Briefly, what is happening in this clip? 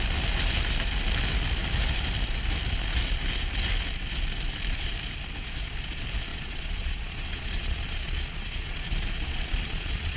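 Motorcycle riding at road speed: wind rushing over the microphone with a low rumble, the engine running steadily underneath.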